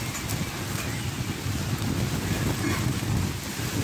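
Twig-fuelled wood fire in a small flat-pack stove burning under a pan: a faint low rush of flames with a few light crackles.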